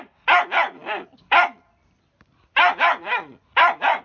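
A dog barking repeatedly: a run of about five barks, a pause of about a second, then another run of about five.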